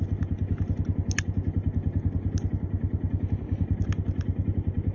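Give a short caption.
An engine idling steadily, a low even hum.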